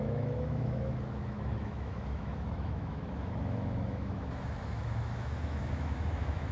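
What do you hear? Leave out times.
Road traffic driving through a multi-lane intersection on wet pavement: car engines and tyres on the wet road over a steady low rumble.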